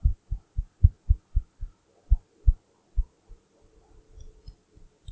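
Soft, dull low thumps, about four a second at first, then slower and uneven after about two seconds, with a few faint light clicks near the end.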